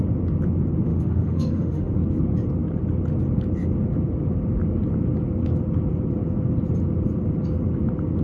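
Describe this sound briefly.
Cat eating soft food from a ceramic bowl: faint, irregular chewing and lapping clicks over a steady low hum.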